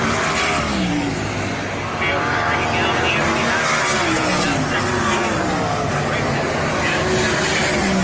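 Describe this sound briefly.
A field of 410 sprint cars running laps on a dirt oval, several engines heard at once. Their pitch keeps falling and rising as the cars pass and go through the turns.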